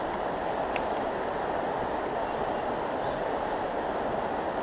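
Steady rush of shallow river water flowing over stones.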